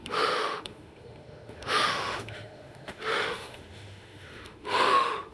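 A man breathing heavily close to the microphone: four loud breaths, about one and a half seconds apart.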